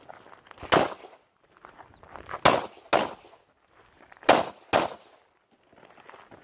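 Handgun shots fired in quick succession at targets. There are five in all: a single shot about a second in, then two pairs, each with the shots about half a second apart.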